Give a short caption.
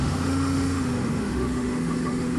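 Engine of a propane-fuelled Hyster forklift running steadily as it carries a loaded pallet.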